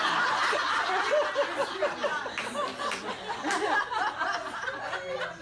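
A small audience laughing together, loudest at the start and gradually dying down, with a few sharp clicks partway through.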